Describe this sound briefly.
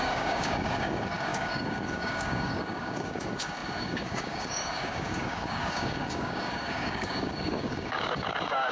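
Diesel locomotives rumbling past a grade crossing.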